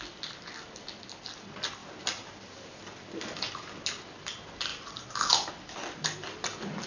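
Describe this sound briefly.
Close-miked chewing of pork curry and rice eaten by hand: a steady run of soft wet mouth clicks and lip smacks.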